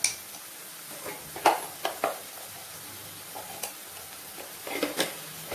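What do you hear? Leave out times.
Chopped onions frying in oil in a nonstick kadai with a low, steady sizzle.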